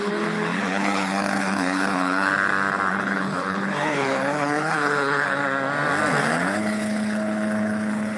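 Several dirt bike engines running together, revving up and down over a lower steady idle, as the bikes are worked through deep mud with their rear wheels loaded and spinning.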